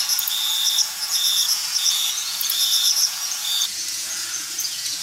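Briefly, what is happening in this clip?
Insects singing in high, rapid, rhythmic chirping pulses that repeat steadily.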